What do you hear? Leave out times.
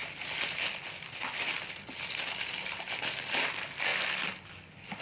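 Thin plastic bag crinkling and crackling as it is pulled and peeled off a cardboard parcel, with sharp crackles.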